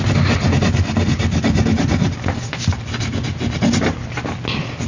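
Wax crayon scribbled quickly back and forth on paper, a faint, fast scratching. The white crayon is being rubbed off to clean away the other colours smeared on it.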